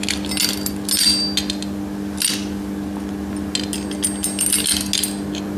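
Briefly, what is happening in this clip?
Irregular metallic clinks, coming in bunches with short pauses, as a hand tool knocks against the steel parts of a monitor arm while a screw is tightened by hand. A low steady hum runs underneath.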